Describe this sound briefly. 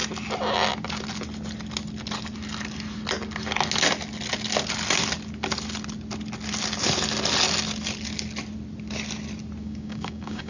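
Plastic shrink wrap being torn and peeled off a cardboard trading-card booster box, in scattered crinkling rustles.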